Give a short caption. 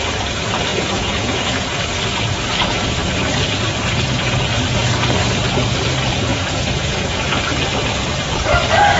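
Rooster crowing: three full crows spread through the stretch, each ending in a falling note.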